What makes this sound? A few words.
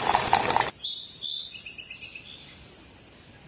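bench grinder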